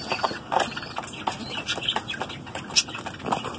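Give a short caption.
Domestic pigeons cooing again and again, over a dense patter of short clicks from beaks pecking grain out of a plastic feed tray.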